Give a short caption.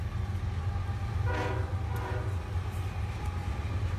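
Union Pacific freight train with diesel locomotives approaching and passing close by.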